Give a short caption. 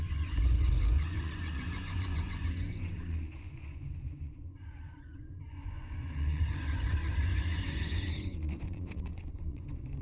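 BMW 130i's 3.0-litre straight-six revving hard and falling back in repeated surges as the car is drifted through the bends, with tyre squeal through the slides. Heard from a camera mounted on the outside of the car.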